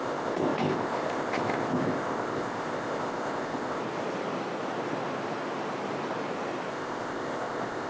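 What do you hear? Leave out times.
A steady rushing hiss runs throughout.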